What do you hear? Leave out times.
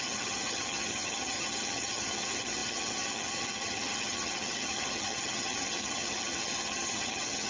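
Laguna Smartshop J8 CNC machine running, its air-cooled spindle and servo drives making a steady hum with several constant whining tones.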